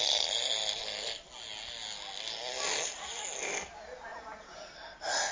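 Breath blown through a soap-bubble wand, a hissing blow lasting about a second and a half. Faint breathy child's vocal sounds follow, and a second short blow comes near the end.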